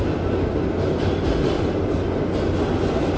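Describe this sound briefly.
Interior noise of a moving New York City Subway 7 train car: a steady rumble of wheels and running gear, with irregular clicks from the wheels on the rails.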